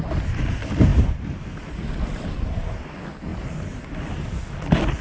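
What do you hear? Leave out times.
A Never Summer Heritage DF snowboard hissing and scraping as it carves through deep fresh powder, with wind buffeting the camera microphone.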